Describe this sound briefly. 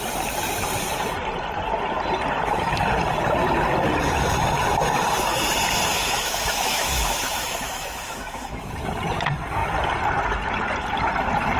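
Scuba diver breathing through a regulator underwater.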